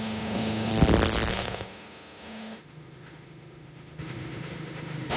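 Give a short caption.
Pneumatic air scraper buzzing against a ship's air horn, scraping off paint softened by chemical stripper, with a hiss of exhaust air.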